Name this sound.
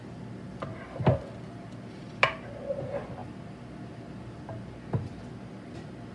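measuring cup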